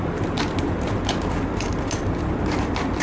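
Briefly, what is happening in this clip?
Plastic 3x3 Rubik's cube being twisted by hand: irregular clicks and clacks as its layers turn, over a steady background hiss.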